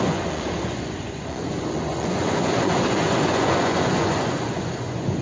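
Ocean surf washing onto a beach: a steady hiss of waves that swells about halfway through and then eases off.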